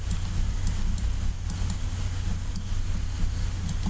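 A steady low rumble, with a few faint, scattered clicks of a computer mouse.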